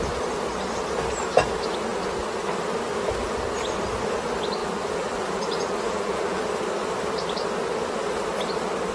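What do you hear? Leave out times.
Honeybees from an open hive humming steadily as a dense, even drone.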